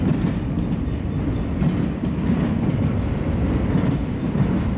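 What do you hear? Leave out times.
Freight cars of a passing train rolling by steadily, with a low rumble and the wheels clicking irregularly over the rail joints.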